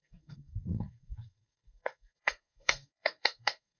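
Chalk writing on a blackboard: short sharp taps and scrapes of the chalk as characters are written, about five in quick succession in the second half. About a second in there is a low muffled sound, the loudest thing in the stretch.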